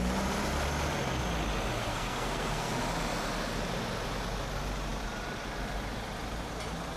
Funchal, Largo do Phelps - taxi stop
one of the taxi drivers has a tv installed in his cab. the muffled conversation you can hear comes from the tv show, low pass filtered by the body of the car. at some point the driver opens the door, the customer gets in and they take off.
4 June 2015, 23:42